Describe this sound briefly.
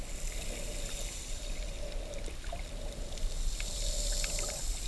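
Underwater sound picked up by a submerged camera in shallow sea water: a constant low rumble with a steady, pulsing hum and scattered faint clicks and crackles.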